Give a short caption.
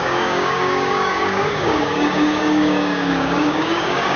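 Dodge Charger Hellcat's supercharged V8 revving hard during a burnout.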